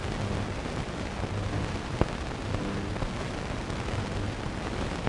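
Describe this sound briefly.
Surface noise of an old optical film soundtrack.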